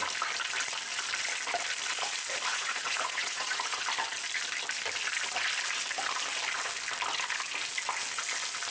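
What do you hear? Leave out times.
Battered borage leaves deep-frying in hot sunflower oil: a steady, loud sizzle with dense crackling.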